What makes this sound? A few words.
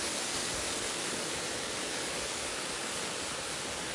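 waterfall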